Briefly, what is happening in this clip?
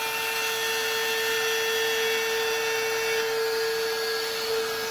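DeWalt plunge router running at speed with a steady whine, its bit cutting grooves in a wooden board; the loudness swells a little now and then as the cut loads the bit.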